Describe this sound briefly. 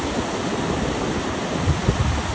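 Ocean surf breaking and washing up a sandy beach, a steady rushing hiss, with wind buffeting the microphone in low rumbling gusts.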